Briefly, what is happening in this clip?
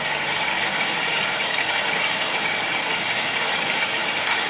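Milling machine spindle running with a boring head taking a light finishing pass through the bore of a brass eccentric strap.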